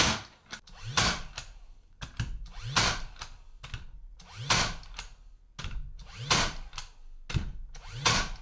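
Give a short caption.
Craftsman V20 18-gauge cordless brad nailer driving 2-inch brads into wood.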